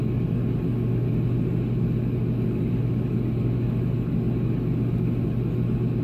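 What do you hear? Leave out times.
Steady low hum of reef-aquarium pumps running, unchanging in pitch and level.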